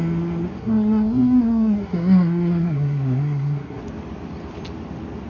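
A man humming a short tune with closed lips: a string of held notes that step up and down and end lower, stopping about three and a half seconds in.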